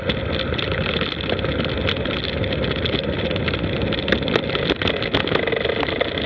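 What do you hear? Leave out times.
Riding a bicycle downhill: steady wind rush on the camera's microphone and tyre rumble, with frequent small clicks and rattles from bumps in the track.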